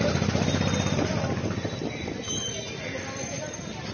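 A crowd of people talking over one another in a busy street market, with street noise behind them, louder in the first two seconds.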